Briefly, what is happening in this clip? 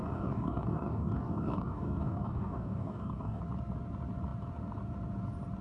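Homemade tin-can gasifier stove burning waste motor oil: a steady low rumble of flame, with a steady hum from the small fan forcing air in through the hose.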